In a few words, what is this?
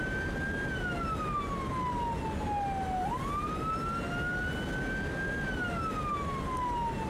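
siren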